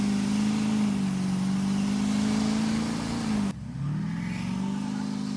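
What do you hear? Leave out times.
2014 Duramax LML 6.6-litre V8 turbodiesel accelerating from low speed, heard from inside the cab.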